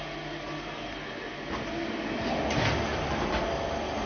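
Union XL8015E dry-cleaning machine running in manual mode: a steady mechanical hum that grows louder about two and a half seconds in, with a brief knock near three seconds in.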